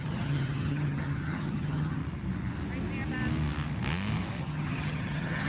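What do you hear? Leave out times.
Several motocross dirt bikes racing around the track, their engines revving up and down as the riders accelerate and back off for corners and jumps, with voices in the background.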